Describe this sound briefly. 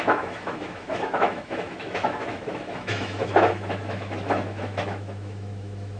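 Washing machine running, with irregular rumbling and clattering.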